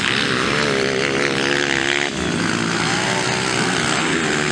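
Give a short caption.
Dirt bike engines of the 230 cc motocross class revving hard, their pitch climbing and falling as the riders accelerate and ease off around the track.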